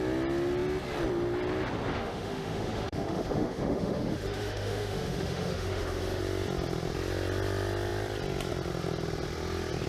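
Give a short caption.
SSR 125cc pit bike's single-cylinder four-stroke engine running hard on a dirt trail, its pitch climbing and dropping again and again as it accelerates and shifts through the gears, with some rattle from the bike.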